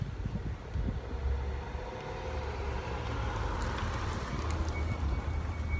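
Screwdriver prying between a brake pad and the rotor in a front brake caliper, giving a few sharp metallic clicks near the end, over a steady low rumble.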